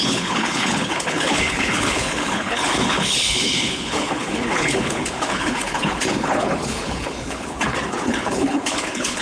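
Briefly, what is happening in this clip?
Aluminium cans and plastic bottles clattering and clinking onto a bottle-depot sorting counter as bags of recyclables are emptied and the containers are sorted.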